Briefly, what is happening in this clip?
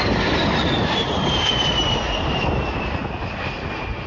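Fairchild Republic A-10 Thunderbolt II's twin General Electric TF34 turbofans running through a low display pass: a steady jet roar with a high whine that glides slowly down in pitch as the jet passes.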